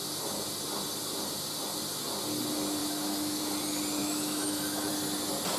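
Dometic WMD1050 compact front-loading washing machine running into a spin: a steady hiss, a hum that joins about two seconds in, and a high motor whine rising from about three and a half seconds in as the drum speeds up toward 450 rpm. One sharp click near the end.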